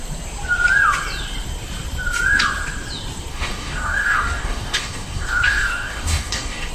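A bird calling repeatedly outdoors: five short, alike calls, each a held note that drops away at its end, about one every second and a half.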